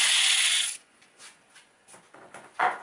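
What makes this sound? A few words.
pasta pouring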